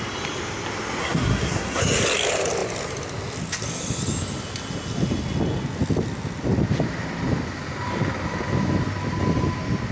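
Brushless-motored Tamiya Frog RC buggy (10.5T 3250 kV motor on 2S LiPo) driving on asphalt: a motor whine with tyre noise, surging loudest about two seconds in as it passes close. Irregular low knocks follow through the second half.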